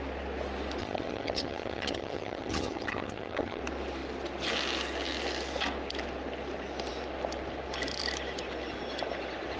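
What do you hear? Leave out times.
A river running steadily over riffles, a constant rushing hiss.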